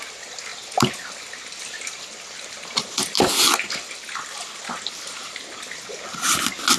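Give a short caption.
A large knife slicing through crisp apples on a cutting board.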